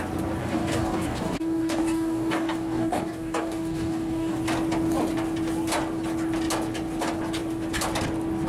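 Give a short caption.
Footsteps and clanks on a metal boat gangway as a line of passengers walks ashore, with crowd chatter.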